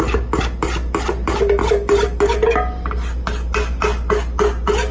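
Metal spoon scraping and clinking against a mixing bowl as cheese-bread batter is scraped out: a quick, uneven run of sharp clicks, about four a second, some with a short ringing note.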